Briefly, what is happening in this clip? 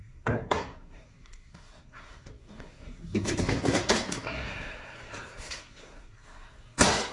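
Metal breaker panel cover being unscrewed with a screwdriver and handled: irregular knocks, clicks and clanks.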